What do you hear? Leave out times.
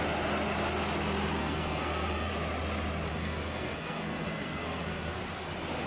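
Heavy diesel trucks driving past on the highway, engines running steadily.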